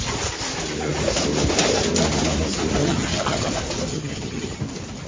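Domestic pigeons cooing, a low, continuous run of coos.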